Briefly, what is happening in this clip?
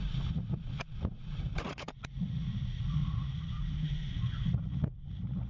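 A car's engine and road noise heard from inside the cabin at speed.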